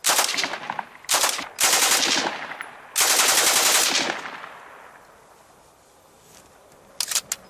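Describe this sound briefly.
Stoner 86 (ARES LMG-1) 5.56 mm light machine gun firing five short bursts of full-auto fire from a magazine, the last burst the longest, each trailing off in echo.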